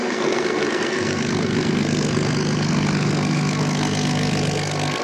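Bell P-39 Airacobra's Allison V-1710 V12 engine running at low power on the ground, propeller turning, a steady even drone. A deep low note underneath comes in about one and a half seconds in and drops out suddenly near the end.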